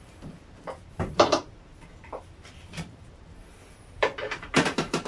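Light plastic knocks and clicks as a clear plastic terrarium lid and its light cable are handled: a couple of knocks about a second in, then a quick run of clicks near the end.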